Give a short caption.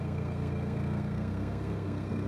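ATV engine running steadily under load as the quad drags a bull moose carcass through mud and long grass.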